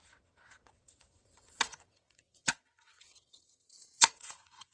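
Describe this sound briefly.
Handling noise from a DJI Mini 2 drone: its battery-cover label being peeled off and its plastic arms swung open, heard as scattered sharp clicks and short scraping rustles with quiet gaps between.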